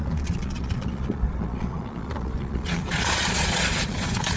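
A person chewing a big mouthful of burrito, faint and wet, over a low steady hum in a car's cabin. About three seconds in comes a short burst of hissing, rustling noise.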